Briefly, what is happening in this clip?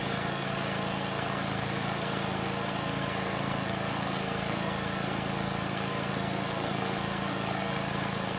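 Gas-engine pressure washer running steadily under load, its wand with a sandblasting attachment spraying water and sand in a loud, continuous hiss.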